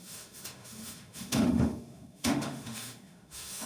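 Handling noises as a cabin is cleaned: a few knocks and thumps, the loudest about one and a half seconds in, another just under a second later, with softer rustling between them, over a faint steady hum.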